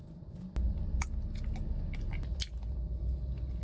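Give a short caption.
Close-up eating sounds: biting and chewing a warm, crusty bread roll, with many small crackles and clicks from the crisp crust.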